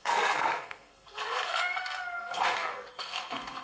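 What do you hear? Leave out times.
Crisp fried rice-flour fingers clattering against a stainless steel bowl and onto a plate as they are tipped and picked out by hand, in irregular bursts of rattling and scraping.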